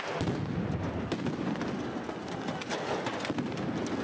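Sharp, irregular cracks and bangs of a street clash between protesters and riot police: thrown paving stones strike shields and pavement amid explosive pops. A heavier, deeper blast comes about half a second in.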